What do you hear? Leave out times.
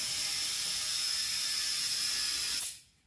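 Compressed air hissing through an air chuck into a truck tyre's inner tube, with a steady high whistle.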